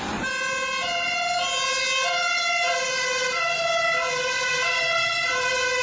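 German fire engine's two-tone siren, alternating steadily between a low and a high note about every half second, cutting in about half a second in after a rush of noise.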